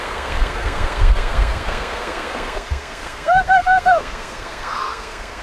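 Outdoor ambience: a steady rushing hiss with low rumbles about a second in, and a little past halfway an animal call of four quick, arched notes in a row.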